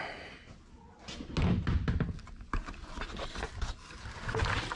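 A plastic bucket of food scraps being tipped into a worm bin: one heavy thud about one and a half seconds in, then a run of scattered knocks and rattles as the bucket is handled and the scraps slide out onto the compost.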